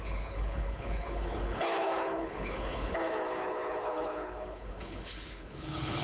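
Diesel freight locomotives leading a coal train approach and pass with a heavy engine rumble, and the multi-chime air horn sounds twice: a blast of about a second, then a longer one of about two seconds. The rolling sound of the hopper cars follows, and near the end a deeper diesel engine rumble takes over.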